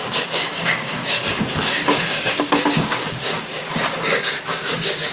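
Husky puppy play-wrestling with a hand on a rug: faint scuffling with scattered small clicks and taps, and the puppy's breathing.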